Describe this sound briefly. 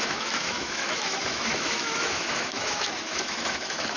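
Footsteps crunching on packed snow, an uneven run of short crunches over a steady hiss, with faint voices.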